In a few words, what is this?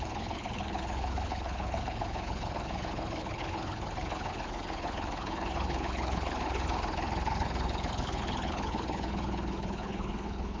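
tractor engine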